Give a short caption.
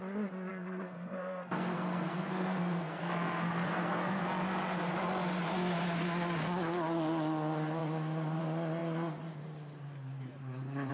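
Lada VFTS rally car's four-cylinder engine at high revs, growing louder as the car approaches.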